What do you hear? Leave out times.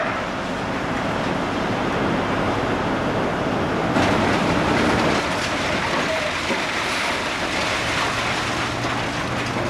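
Volvo hydraulic excavator demolishing a building: its diesel engine runs steadily under a continuous clatter and scrape of torn metal and concrete debris.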